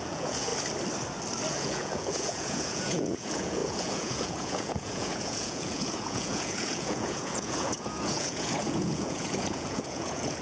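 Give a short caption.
Steady rushing of river water around a paddled inflatable raft, mixed with wind buffeting the microphone, with a few brief knocks.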